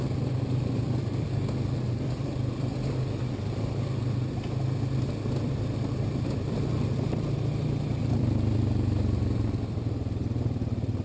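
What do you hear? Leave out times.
Single-cylinder utility ATV engine running steadily as the quad rides along a gravel trail, picked up close by the camera mounted on the machine.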